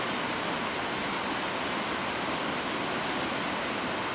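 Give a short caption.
Waterfall: a steady, unbroken rush of falling water that holds the same level throughout.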